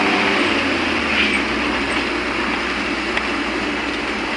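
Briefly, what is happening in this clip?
Vehicle engine and road noise heard from inside the cabin as it drives along.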